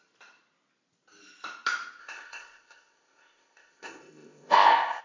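Small dog barking: a few quick, short barks about two seconds in, then one louder bark near the end.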